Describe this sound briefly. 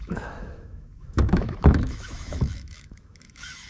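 A fishing reel whirring in spells as the angler cranks and the drag gives line to a big fish on light 8-pound braid.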